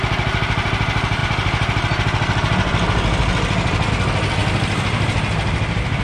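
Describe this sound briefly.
Woodland Mills portable band sawmill's gas engine running at idle, with a few knocks and clunks.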